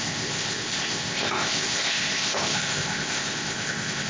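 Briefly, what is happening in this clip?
Crumbled urad dal fritters and tomato sizzling in a stainless steel pan while a wooden spatula stirs and scrapes, with a few sharp knocks and clinks of the lid and spatula against the pan.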